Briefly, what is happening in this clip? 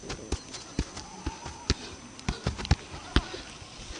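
A football being juggled.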